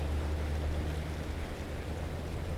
Horsemens Campground, Lost Bridge West State Recreation Area, Andrews, IN, USA - Under a cottonwood tree, Horsemens Campground, Lost Bridge West State Recreation Area, Andrews, IN 46702, USA
Wind blowing through a cottonwood tree, Horsemen's Campground, Lost Bridge West State Recreation Area, Andrews, IN 46702, USA